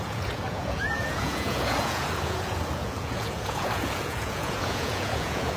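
Small waves washing onto a sandy beach: a steady surf wash with a low rumble under it.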